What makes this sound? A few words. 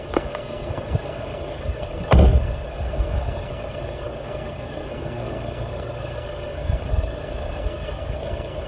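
car door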